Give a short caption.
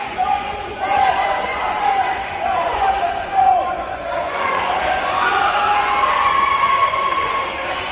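Voices calling out and shouting continuously around a boxing ring, mixed with dull thuds of gloved punches and boxers' feet on the ring canvas.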